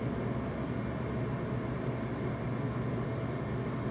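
Steady, even background hiss and low hum, like a running fan, with no distinct events.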